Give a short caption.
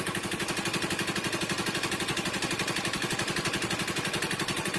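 Wood lathe motor running steadily with a fast, even rattle, as the turned workpiece spins and is polished with a cloth.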